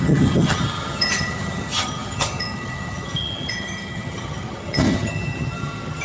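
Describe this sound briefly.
Wind chime ringing: many overlapping high metallic tones at different pitches, each struck lightly and left to ring.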